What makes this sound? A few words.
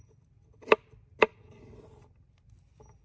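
chopping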